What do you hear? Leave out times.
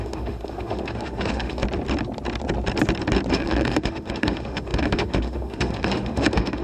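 Tramper electric off-road mobility scooter driving over a rough chalk track: a steady motor drive under constant crunching of the tyres and rattling of the frame, with many small clicks and knocks.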